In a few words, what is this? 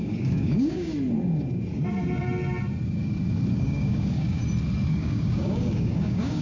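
motorcycle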